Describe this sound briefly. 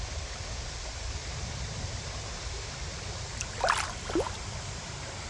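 Shallow, clear stream running steadily over a rocky riffle.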